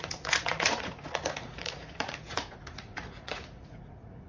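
Crinkling and rustling of plastic packaging being handled in quick irregular bursts, stopping about four seconds in.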